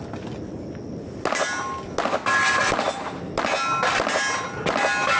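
A fast string of pistol shots in a practical shooting stage, beginning about one and a half seconds in, roughly ten shots in quick pairs and bursts. A metallic ringing hangs after the shots.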